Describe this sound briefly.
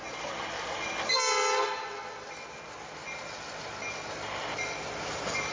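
Norfolk Southern EMD GP38-2 locomotive's multi-chime air horn sounding four blasts.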